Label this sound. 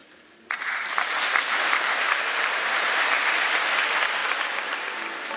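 applause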